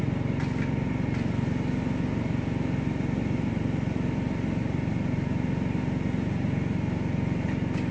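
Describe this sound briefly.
Steady drone of a truck-mounted carpet cleaning machine's engine running.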